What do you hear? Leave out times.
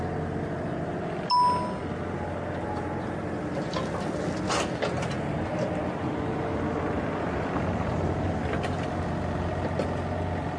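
A cardboard parcel being unpacked.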